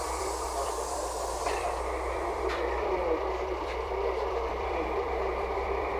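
Steady cabin noise inside a LiAZ 5292.67 low-floor city bus: an even hum from the engine and running gear, with a faint rattle or click now and then.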